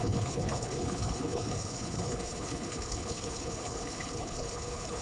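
Underwater ambience heard through a diving camera: a faint steady hum and hiss, with some low bubbling rumble near the start.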